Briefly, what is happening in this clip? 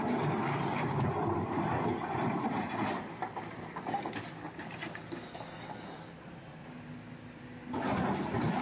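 Hydraulic excavator, a SANY 225, running hard while loading stone into a Tata Prima dump truck.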